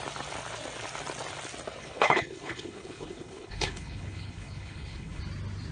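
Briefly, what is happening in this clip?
Chicken and banana-flower soup boiling hard in a steel pot, a dense, steady bubbling.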